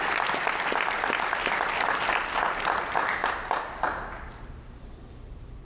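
Audience applauding, with single sharp claps standing out; the applause dies away about four seconds in.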